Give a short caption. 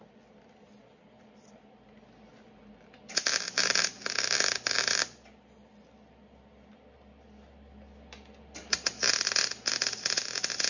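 Electric welding arc crackling in three bursts.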